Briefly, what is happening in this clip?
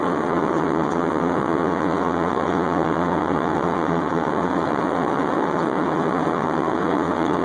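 Steady cabin noise of an airliner in flight: the constant rush of engines and airflow.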